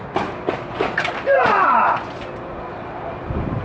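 A spear blade cutting into a gel head target, with several sharp knocks in the first second or so, followed by a man's loud shout that falls in pitch. A low thud comes near the end.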